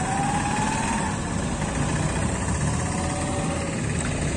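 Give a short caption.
Steady outdoor background with a low engine hum, like a motor vehicle idling.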